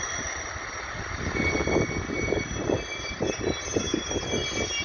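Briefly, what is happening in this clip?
A two-car KiHa 110 series diesel railcar pulling into a station. Its engine and wheels on the rails grow louder as it comes past, with high-pitched squealing as it brakes and a few clanks before it settles to a stop.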